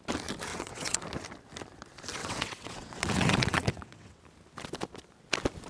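Plastic compost bag crinkling and rustling as compost is scooped out by hand and crumbled into a seed drill in the soil. The rustling comes and goes, loudest a little past the middle, with a few sharp crackles near the end.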